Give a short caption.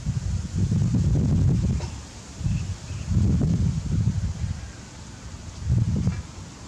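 Wind buffeting the microphone in repeated low gusts, with leaves rustling.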